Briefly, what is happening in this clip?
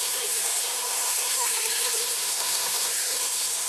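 Electric angle grinder fitted with a sanding disc, running with a steady whine while it sands end-grain pallet-wood blocks, with a rasping of the disc on the wood.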